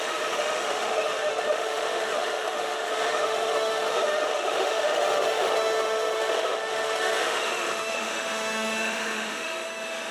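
Countertop blender motor running steadily, with a constant hum, as it whips homemade mayonnaise in its jar.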